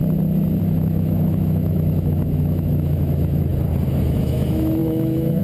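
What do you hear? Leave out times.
Motorcycle engine running hard at high revs, loud and continuous, its pitch dropping sharply and climbing again a few times.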